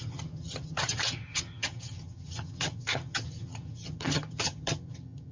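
A deck of tarot cards shuffled by hand: about a dozen irregular crisp card snaps and slides over several seconds. A steady low hum runs underneath.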